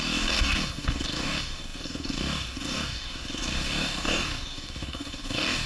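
Yamaha YZ250F dirt bike's single-cylinder four-stroke engine revving up and down while riding a rocky trail, with two sharp knocks about half a second in.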